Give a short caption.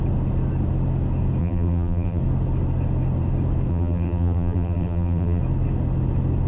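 MAN 4x4 truck's diesel engine running at a steady low drone while under way, with road noise.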